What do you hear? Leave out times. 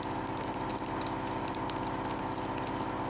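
Mori Seiki CNC mill dry-cutting hot-rolled steel plate with carbide tooling: a steady multi-tone spindle whine with a constant crackle of hot blue chips being thrown off.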